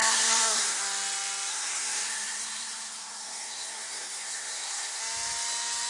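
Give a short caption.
Electric motor and propeller of a radio-controlled paramotor buzzing.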